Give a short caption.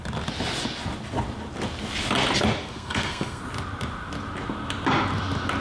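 Hands and a wrench working on a nut in a tight space behind a car's rear fender panel: about four sharp knocks and clicks, spread out, with faint scraping and rustling between them.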